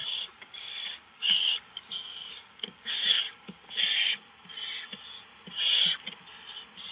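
Downy barn owl chicks giving their rasping, hissing begging calls, short bursts of hiss repeating roughly once a second, some louder and some fainter.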